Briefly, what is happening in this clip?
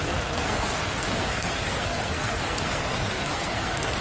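Steady rain falling, with scattered single drops ticking sharply close by.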